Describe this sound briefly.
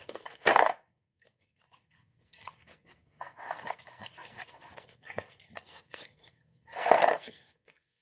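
A dog eating soft food from a plastic bowl, with irregular wet chewing and licking sounds.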